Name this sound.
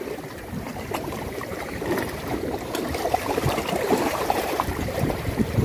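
waves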